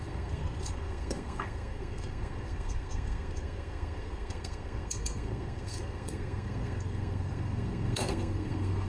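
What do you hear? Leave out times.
Metal parts of a sewing-machine knee-lifter set clinking and knocking as they are unwrapped and handled, with a few sharp knocks.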